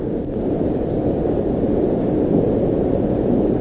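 Steady low rushing noise with no speech: the background noise floor of an old sermon recording in a large hall, hiss and room rumble.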